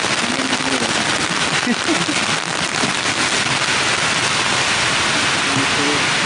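Steady rain falling, with a spell of louder, closer drop hits between about a half and two and a half seconds in.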